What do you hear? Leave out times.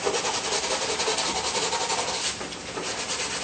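A marker pen drawn quickly back and forth over a paper plan on an easel to highlight a line: faint, rapid rubbing strokes.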